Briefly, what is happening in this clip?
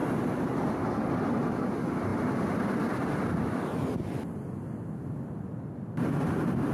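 Ocean surf breaking and washing, with wind buffeting the microphone; the sound shifts abruptly a few times where the footage is cut.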